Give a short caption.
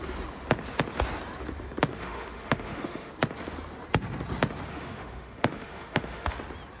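Fireworks display with aerial shells bursting in quick succession.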